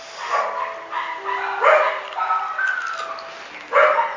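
A dog barking, four short barks: one about half a second in, one near two seconds, and two close together near the end.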